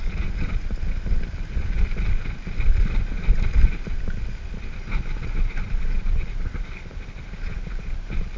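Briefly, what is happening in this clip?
Mountain bike riding down a rocky gravel track: a steady rumble of tyres on stones, with the bike rattling.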